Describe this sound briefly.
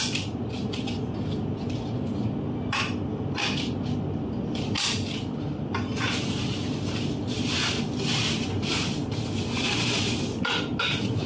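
Plastic packaging rustling as tubes are unwrapped, broken by several sharp clinks and knocks of metal tubes against each other.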